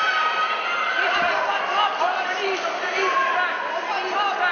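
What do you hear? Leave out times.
Many voices from the crowd and the fighters' corners calling out at once in a large hall, no one voice clear, with a few thuds of the grappling fighters hitting the mat.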